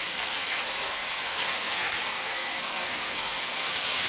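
VFS7300A vertical packaging machine running: a steady hiss with a few faint clicks.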